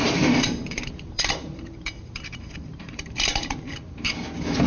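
Small screwdriver prying an L-shaped steel snap ring up out of its groove inside a transmission drum: scattered sharp metallic clicks and scrapes, a couple close together about three and a half seconds in and another just before the end.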